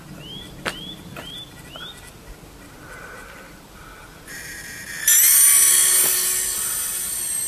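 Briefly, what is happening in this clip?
Small electric motor of an RC zipwire camera buggy whining at a high pitch as it drives along the wire.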